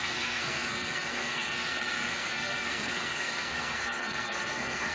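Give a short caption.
Steady hiss of two glassblowing torch flames working glass on a lathe, with a faint steady hum underneath.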